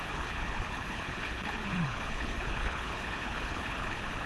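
Steady rush of whitewater churning below a small waterfall in a river rapid, heard close to the water surface.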